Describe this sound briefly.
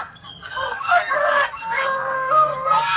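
Waterfowl honking over and over in loud, harsh calls, with small birds chirping faintly in the background.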